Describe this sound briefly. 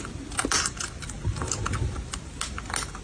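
African pygmy hedgehog eating dry kibble from a ceramic bowl: faint, irregular small crunching clicks.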